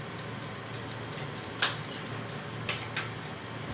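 German Pool halogen convection oven running with a steady low hum, under a few sharp ticks, the loudest about two seconds in.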